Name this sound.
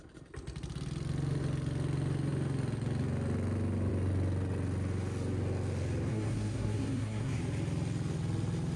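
lawn mower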